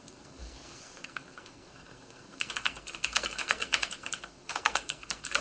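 Typing on a computer keyboard: rapid key clicks in two runs, one starting about two and a half seconds in and lasting nearly two seconds, the other following a moment later near the end.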